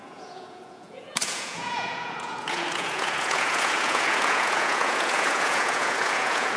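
A sharp crack, a short shout, then applause from the spectators, building over a couple of seconds and fading near the end.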